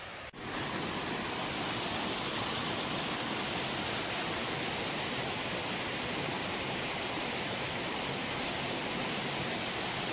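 Steady rushing noise of running water, as from a stream or waterfall. It jumps suddenly louder less than half a second in, then holds even.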